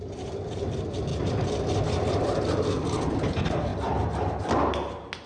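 Mini hacksaw cutting through PVC pipe with rapid back-and-forth strokes, a steady rasping. A louder stroke comes near the end, then the sawing dies away.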